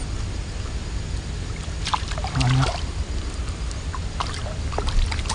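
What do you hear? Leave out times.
A hooked palometa splashing at the water's surface as it is reeled in on a spinning rod.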